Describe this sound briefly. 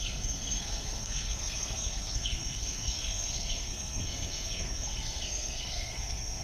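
Outdoor ambience: a steady high-pitched insect drone, with many short, quick bird chirps over it and a low background rumble.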